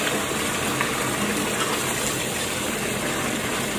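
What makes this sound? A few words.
water tap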